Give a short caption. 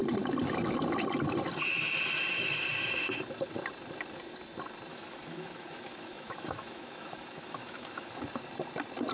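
Scuba diver breathing through a regulator underwater.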